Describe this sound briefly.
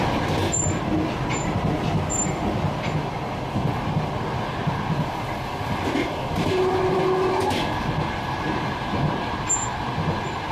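Passenger train carriage running at speed, heard from inside the carriage: a steady rumble of wheels on the rails with knocks and rattles at times.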